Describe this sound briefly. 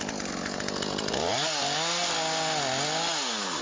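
ZimAni 450 petrol chainsaw cutting branches off a felled spruce trunk: the engine idles.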